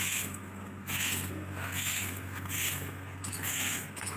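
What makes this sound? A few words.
broom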